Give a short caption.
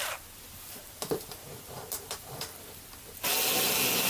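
Bosch IXO cordless screwdriver with its rotary cutter attachment running steadily as it cuts through heavy upholstery fabric.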